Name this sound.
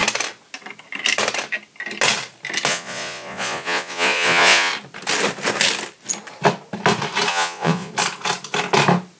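coins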